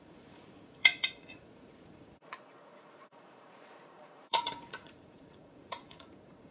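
Metal tongs clinking against a glass baking dish and a china plate as pork chops are lifted from one to the other. There are short, ringing clinks in groups: a pair about half a second in, a single one, a cluster a little past halfway, and one more near the end.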